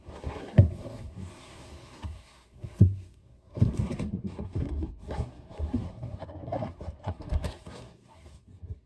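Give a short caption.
Cardboard box being opened and handled by hand: flaps scraping and folding, packaging rustling.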